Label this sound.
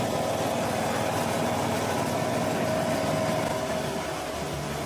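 mower engine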